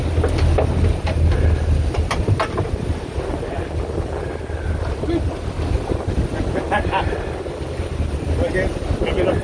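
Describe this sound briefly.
Wind buffeting the microphone on the open deck of a sportfishing boat, in uneven gusts over the boat's running noise and the sea, with scattered sharp clicks and knocks.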